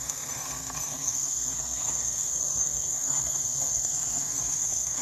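An insect calling with a high, steady, unbroken trill, which grows much louder about a second in.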